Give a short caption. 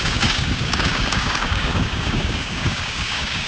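Wind buffeting the microphone over the rumble and rattle of a mountain bike descending a dirt trail, its tyres and frame jolting over bumps.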